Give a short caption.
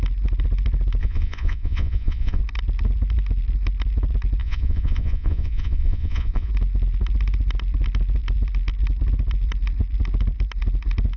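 Bicycle and its handlebar-mounted camera rattling and jolting over cobblestones, a loud unbroken clatter over a deep rumble.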